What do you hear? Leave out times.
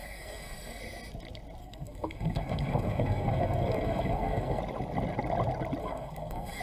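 Scuba diver's breathing heard underwater.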